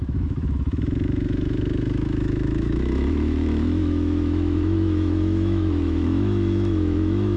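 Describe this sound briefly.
KTM 500 XCF-W's single-cylinder four-stroke engine running under way on a dirt trail.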